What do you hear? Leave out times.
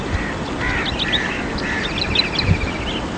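Many small birds chirping and trilling over a steady outdoor background hiss, with a few low thumps.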